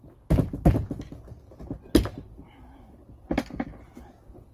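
Hard plastic knocks and clacks from a 36-volt Black & Decker lawnmower battery pack's case being handled and fitted back together, about five irregular knocks.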